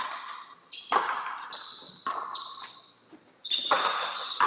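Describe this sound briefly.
Frontenis rally: a rubber ball being struck by strung rackets and rebounding off the fronton's walls and floor.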